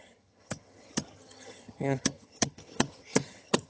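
Orange hammer knocking a spout into a freshly drilled taphole in a birch tree: a series of sharp knocks, a couple in the first half, then coming faster in the second half.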